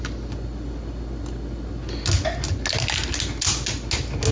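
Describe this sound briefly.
Plastic shrink seal being picked at and torn off the cap of a rice vinegar bottle by hand: scattered small clicks and crackles.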